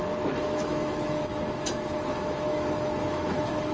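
Slam-door 4-CEP electric unit with its MLVs running slowly over jointed track, heard from an open window: steady running noise with a steady hum, and a single sharp click about two seconds in.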